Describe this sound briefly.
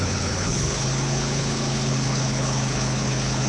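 Briggs & Stratton 24 hp lawn tractor engine running smoothly, like a kitten.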